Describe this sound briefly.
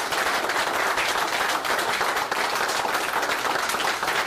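A room full of people applauding, loud and sustained, with sharp individual hand claps close to the microphone.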